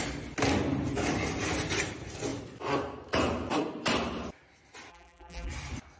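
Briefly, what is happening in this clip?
Drywall installation work sounds: irregular knocks, thuds and clatter as gypsum board and metal ceiling framing are handled and fixed, with two short lulls.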